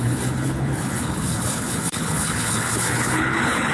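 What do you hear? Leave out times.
Road traffic: a steady low engine hum.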